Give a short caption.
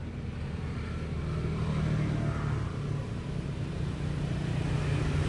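An engine running with a low hum, growing steadily louder.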